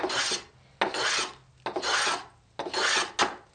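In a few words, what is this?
wood lathe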